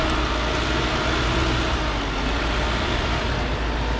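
Mercedes-Benz X-Class 250d pickup's four-cylinder diesel engine running steadily under load as the truck crawls up a steep off-road slope on mud-terrain tyres.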